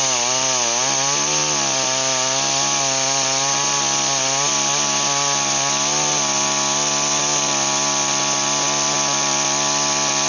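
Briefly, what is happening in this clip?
Two-stroke petrol chainsaw running at high revs while cutting into a dry tree stump.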